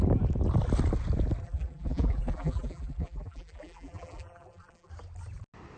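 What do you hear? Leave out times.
Gusty wind buffeting the microphone on a small boat on a river, loud and rumbling.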